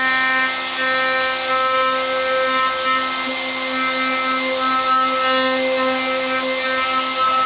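Electric plunge router running at a steady whine while cutting a circular groove in plywood. Its pitch starts to fall at the very end as the motor winds down.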